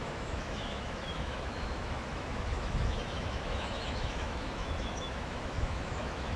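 Steady outdoor hiss with birds chirping now and then, and a low rumble of wind on the microphone.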